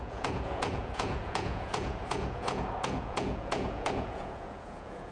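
Claw hammer driving a 2-inch nail through a wooden door frame into the wooden shims behind it. About a dozen quick, evenly spaced blows, nearly three a second, stopping about four seconds in.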